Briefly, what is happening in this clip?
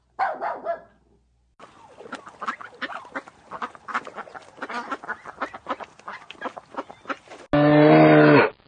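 A string of farm-animal calls.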